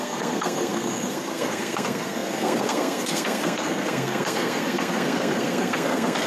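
Mahindra Bolero pickup driving over a rough, rutted dirt track, heard from its open load bed: steady engine and tyre noise with irregular knocks and rattles as the body jolts over the ruts.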